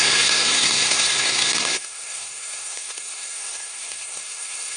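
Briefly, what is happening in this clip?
Flux-core welding arc from a Lincoln MIG Pak 140 wire-feed welder, crackling and spitting as a bead is run. The welder is on the factory electrode-positive polarity, wrong for gasless flux-core wire, so the arc spatters heavily.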